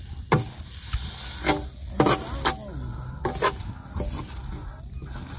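A metal spatula scraping and tapping on a hot iron griddle as oak-flour dough is spread and flattened, with several sharp scrapes over a steady sizzling hiss.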